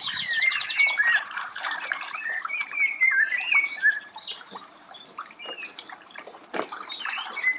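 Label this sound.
songbird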